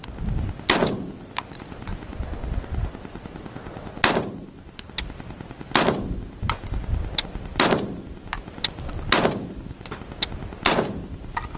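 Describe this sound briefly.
Smith & Wesson M&P15 AR-15 rifle firing slow, aimed single shots.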